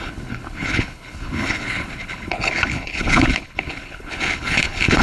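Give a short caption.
Dry leaves and undergrowth rustling and crackling, with irregular sharp clicks and knocks, as a caught brown trout is handled and struggles in the hand.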